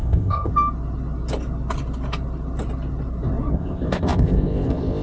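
Truck engine idling, heard from inside the cab, growing louder about four seconds in. A pair of short beeps sounds shortly after the start and again at the end, with a few scattered clicks between.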